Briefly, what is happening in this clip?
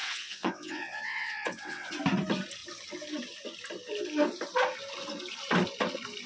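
Water gushing from an India-style hand pump's spout into a steel pot.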